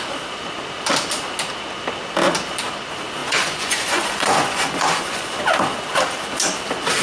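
Gloved hands pressing and working rubber grommets into the speedometer mounting holes of a fiberglass race fairing. Scattered faint clicks, taps and rubbing, with one sharper click about halfway through.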